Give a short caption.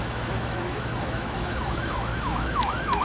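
Emergency-vehicle siren yelping over steady city traffic rumble.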